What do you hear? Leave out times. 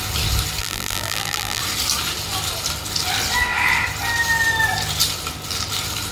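Fishing reel being cranked to wind braided line onto its spool, a rapid run of small clicks.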